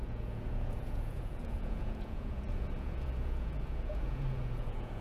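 Ram TRX's supercharged 6.2-litre Hemi V8 running steadily under light load, heard from inside the cab, over a heavy low rumble of tyres and chassis on a dirt track.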